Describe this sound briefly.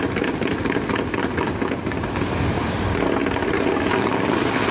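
Distant fireworks display.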